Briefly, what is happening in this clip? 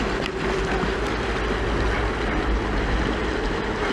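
Steady rush of clear, shallow river water running over a rocky bed.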